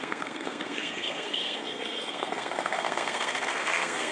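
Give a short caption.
A stream of small motorcycles and scooters riding past in a procession, many engines running at once.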